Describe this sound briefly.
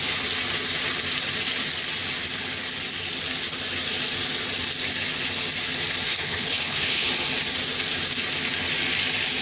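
Raw pork slices frying in oil in a frying pan: a steady sizzling hiss that grows a little louder as more slices are laid in.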